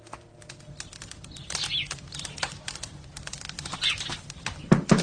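Birds chirping softly in short falling calls, then near the end a quick run of about five knocks at a door.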